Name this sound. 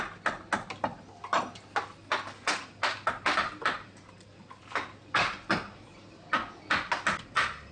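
chisel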